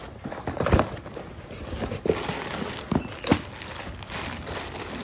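Goods being rummaged through in a cardboard shipping box: a few soft knocks of small cardboard boxes and packed parts, with the rustle and crinkle of plastic bags.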